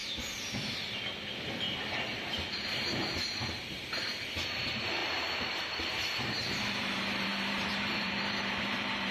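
Multi-nozzle bottle filling machine running: a steady hiss with scattered clicks and clatter as the nozzles cycle and glass bottles move along the conveyor. A low steady hum comes in about six and a half seconds in.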